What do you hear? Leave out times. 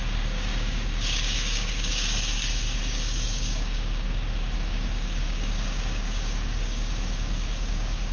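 Diesel engines of a crawler excavator and a Shacman dump truck running steadily.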